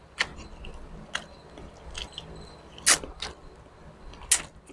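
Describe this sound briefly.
A person eating with his hands close to the microphone: chewing, with irregular sharp smacks and clicks as fingers pick apart milkfish on a plate.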